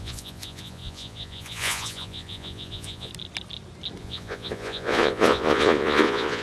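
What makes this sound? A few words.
feeding fish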